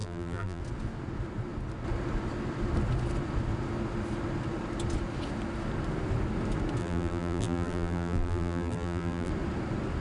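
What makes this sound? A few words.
car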